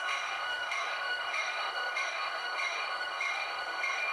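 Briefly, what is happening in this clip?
Model diesel locomotive's onboard sound playing a running diesel engine through a small speaker as the model train passes.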